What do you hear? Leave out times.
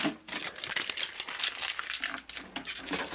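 Metal foil tape being scraped and peeled off a monitor's sheet-metal shield with a plastic card.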